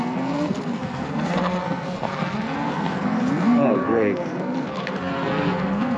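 A herd of beef cattle mooing as they are driven along a road: many overlapping calls from several animals at once, the loudest about three and a half seconds in.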